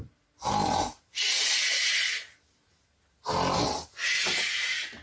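A person snoring twice, about three seconds apart. Each snore is a short snort followed by a long hissing breath out.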